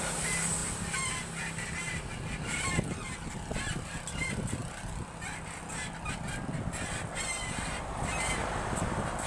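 Short high squeaks repeating at irregular intervals from a rusty bicycle being ridden, over a constant low rumble of wind on the microphone.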